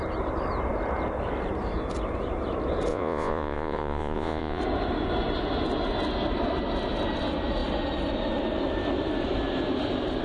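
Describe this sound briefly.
Airbus A321neo's Pratt & Whitney PW1100G geared turbofans at approach power as the jet comes in low on final approach: a steady engine rumble that grows a little louder, with a faint high whine that slowly falls in pitch.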